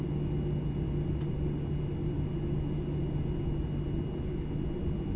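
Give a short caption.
Jet airliner cabin noise while taxiing on the ground: a steady low rumble and hum from the engines and rolling airframe.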